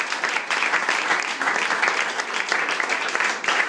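A crowd applauding, many hands clapping at once without a break.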